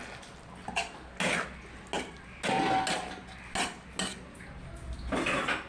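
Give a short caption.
Metal spoon clinking and scraping against a steel kadhai while stirring an egg in thick curry gravy: scattered single taps.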